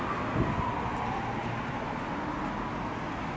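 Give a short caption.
Emergency vehicle siren wailing.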